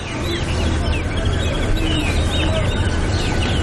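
Background bird calls, many short chirps repeating quickly, over a low steady rumble.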